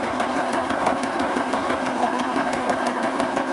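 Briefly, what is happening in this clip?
Household sewing machine running steadily at speed, stitching a seam through clear crystal plastic, with a constant motor hum under rapid needle strokes.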